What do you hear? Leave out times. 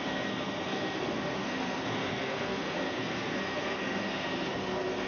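Starvision AC5 CNC machining center running during its automatic head-change cycle: a steady whirring hum of its pumps and drives with a faint high whine.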